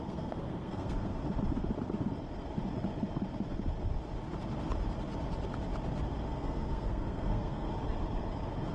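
Fish pieces shaken in a lidded plastic container of flour, cornstarch and black pepper, soft muffled knocks at intervals, over a steady low rumble.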